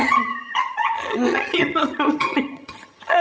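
Women laughing and talking, with a loud burst of laughter near the end.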